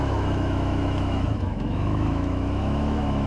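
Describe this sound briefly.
Kawasaki Brute Force ATV's V-twin engine running under way, heard from the rider's seat.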